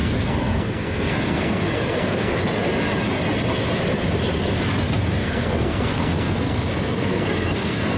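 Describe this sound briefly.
Double-stack intermodal freight train's container cars rolling past close by, a loud, steady rumble of wheels on rail.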